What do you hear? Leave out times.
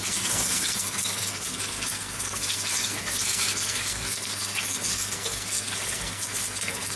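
Banana spring rolls (turon) deep-frying in hot oil in a pan: dense crackling and sizzling of the oil.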